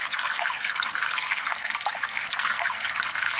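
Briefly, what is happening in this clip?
Gently flowing water, a steady trickle that does not change.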